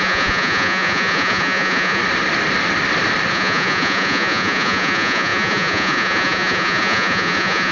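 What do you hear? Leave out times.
Steady rushing wind and road noise from a vehicle driving along at a constant speed, with no engine note standing out.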